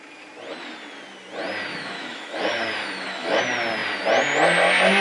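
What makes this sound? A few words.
car engine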